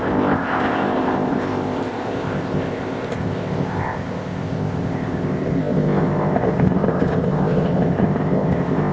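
Steady low engine drone mixed with wind buffeting the microphone.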